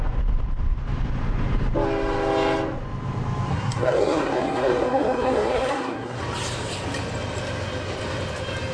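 Norfolk Southern GE ES44DC diesel locomotive sounding its air horn, with the end of one blast, a short blast and a long blast whose pitch sags slightly as it passes. This is the close of the grade-crossing horn signal. Under the horn the engine rumbles, and after the last blast the loaded coil steel cars roll by with a steady rail rumble and clatter.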